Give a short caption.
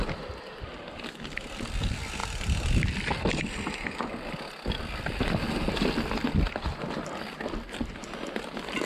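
Mountain bike rolling down rocky, rooty dirt singletrack: tyres crunching over rock and roots, with the bike rattling and knocking at each bump. Several harder knocks stand out.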